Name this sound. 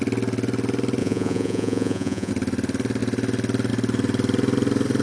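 dirt bike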